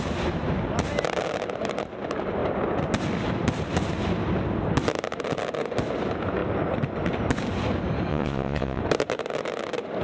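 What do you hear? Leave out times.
Pirotecnia Caballer fireworks display: a dense, unbroken barrage of aerial shells and candles bursting overhead.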